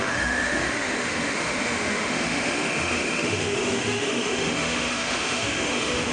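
High-power countertop blender switched on and running steadily at full speed, blending a thick nut-based cheese sauce. The motor's whine rises slightly as it comes up to speed.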